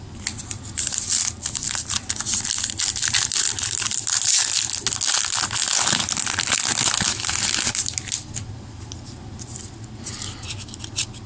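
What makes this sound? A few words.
card pack wrapper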